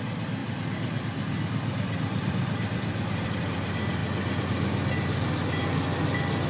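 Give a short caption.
CSX freight train with GE C40-8W diesel locomotives passing close by, its horn sounding two long blasts, one short and one long.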